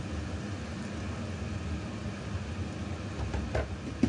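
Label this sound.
motor hum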